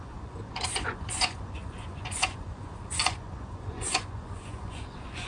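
Hand spray bottle misting water into a glass jar, about five short, faint hissing squirts roughly a second apart.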